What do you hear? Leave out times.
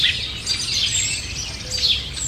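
Spring dawn chorus: many songbirds chirping, trilling and singing over one another.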